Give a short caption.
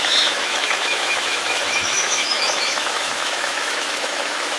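Curry gravy simmering in a kadai, a steady bubbling crackle.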